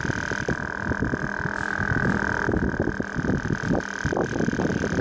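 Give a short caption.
Handling noise on a compact camera's built-in microphone: irregular low rumbling and thumping, over a steady high hum.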